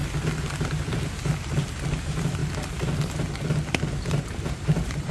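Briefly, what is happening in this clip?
Steady rain falling on gravel and a plastic tub, with a few sharp drop ticks and a steady low rumble underneath.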